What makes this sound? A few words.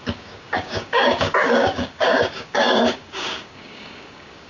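dog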